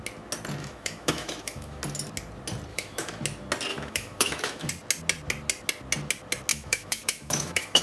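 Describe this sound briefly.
Plastic model kit parts being snipped off the plastic runner with side cutters: a fast run of sharp clicks and snaps.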